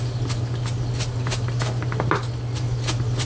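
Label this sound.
squeeze bottle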